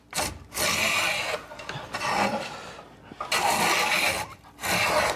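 Stanley No. 8 jointer hand plane taking long strokes along the edge of a figured wood neck blank, the iron shearing off shavings in about four passes of roughly a second each. The freshly sharpened iron is cutting well.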